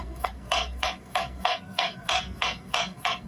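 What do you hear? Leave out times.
Kitchen knife slicing garlic cloves thinly on a cutting board.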